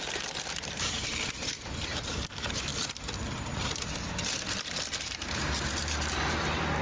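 Paper bag crinkling and rustling as it is pulled back from a deep-fried arancino, with a steady low motor-vehicle hum coming up about five and a half seconds in.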